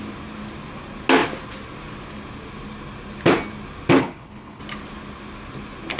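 Three sharp knocks from an espresso tamper and portafilter being handled and set down on a hard surface: one, then about two seconds later two close together, followed by a few fainter clicks near the end.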